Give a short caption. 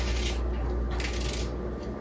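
A kitchen knife cutting vegetables on a cutting board.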